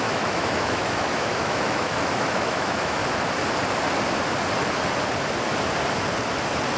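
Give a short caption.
Rain-swollen creek rushing over rocks in rapids, a steady roar of water.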